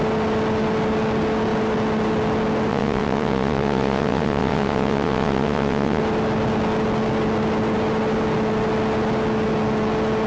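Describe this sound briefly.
Sky Surfer pusher glider's HiMax 2000kv brushless motor and APC 5.5x4.5 propeller running at steady cruise throttle, heard as an unchanging whine buried in heavy hiss from the analog FPV video link.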